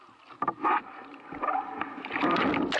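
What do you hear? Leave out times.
Water lapping and splashing around a windsurf board and its sail, heard from a camera on the rig.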